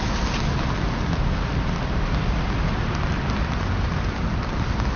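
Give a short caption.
Steady hiss of rain falling on a city street.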